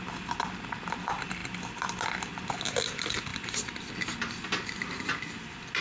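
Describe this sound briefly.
Hard plastic pieces of a Tomy 'Hide Inside' stacking-cup figure clicking and knocking as they are handled and fitted together: a scatter of sharp clicks.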